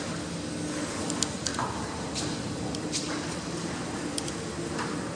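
Lift car running in its shaft, heard from the car roof: a steady mechanical hum with a low drone, and a scattering of light clicks and ticks.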